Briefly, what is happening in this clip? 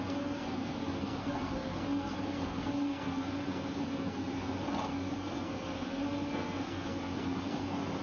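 Heavy diesel engine of Caterpillar earthmoving machinery running at a steady, unchanging pitch, a deep drone with a constant hum.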